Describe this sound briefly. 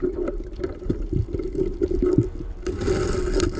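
Muffled underwater noise from a diver's camera at a spearfishing dive.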